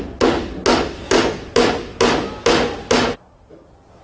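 Hand hammer driving a nail into wood: eight steady blows about two a second, each with a short ringing note, stopping about three and a half seconds in.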